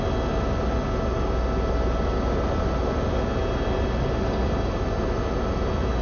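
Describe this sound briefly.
Helicopter cabin noise in steady cruising flight: a loud, unbroken low rotor drone with a constant turbine whine on top, heard from inside the cabin.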